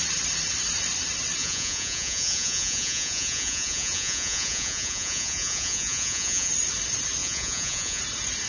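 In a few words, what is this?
human hiss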